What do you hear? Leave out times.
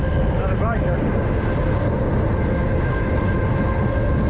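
Steady wind rush on a bicycle-mounted action camera's microphone while riding along a road, with a constant hum from the bike's rolling tyres underneath.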